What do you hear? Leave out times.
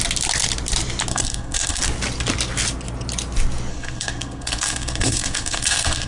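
Foil trading-card pack wrapper crinkling and tearing as it is opened by hand, in an uneven run of crackles.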